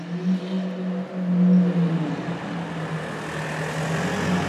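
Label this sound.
car engine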